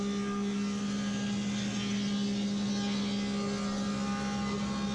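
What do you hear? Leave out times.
Woodmaster 725 thickness planer running with its helical cutterhead planing a hardwood board.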